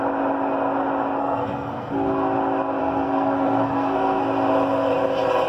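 Freight locomotive's air horn sounding for a grade crossing, over the rumble of the approaching train. One blast of about two seconds, a brief break, then a long blast held through the rest.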